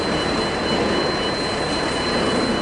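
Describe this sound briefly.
Loud, steady mechanical noise with a thin, high whine held throughout, a constant drone of heavy machinery or traffic.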